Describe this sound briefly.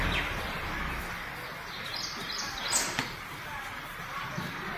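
Outdoor farm ambience with small birds chirping in several short runs of quick high chirps.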